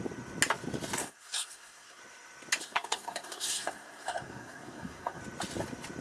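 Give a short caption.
Plastic scoop digging loose coconut-fibre substrate out of a glass tank: irregular scrapes, rustles and light clicks against the glass.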